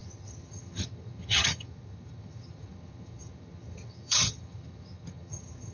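Handling noise from RCA cable plugs being turned over in the fingers: a few short clicks and rustles, the loudest about four seconds in, over a faint low hum.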